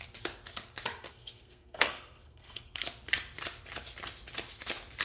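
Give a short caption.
A deck of tarot cards being shuffled by hand.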